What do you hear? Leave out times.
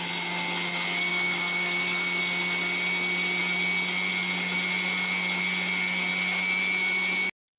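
Electric mixer grinder running steadily, its steel jar grinding dried small fish and red chillies into a powder: an even motor hum with a high whine over the churning of the contents.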